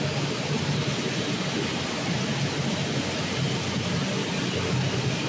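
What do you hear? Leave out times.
Puffed breadcrumb extrusion line running: the extruder, cutter and conveyor drives make a loud, steady, even machinery noise.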